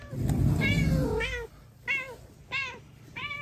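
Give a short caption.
A white cat meowing loudly over and over.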